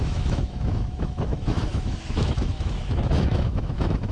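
Wind buffeting the microphone: a loud, uneven low rumble that flutters up and down.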